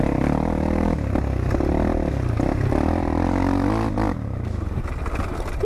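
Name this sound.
dirt bike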